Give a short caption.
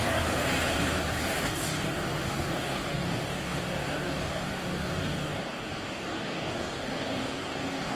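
Heavy diesel semi-trucks with tipper trailers full of crushed concrete driving past under load, engines running low and steady with tyre and road noise.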